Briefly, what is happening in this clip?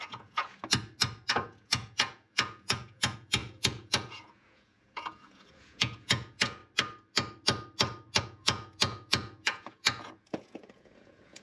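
A hammer driving a chisel against the steel rivet heads that hold a ball joint to a car's front lower control arm, knocking them off. The blows are sharp and metallic, a few single taps first.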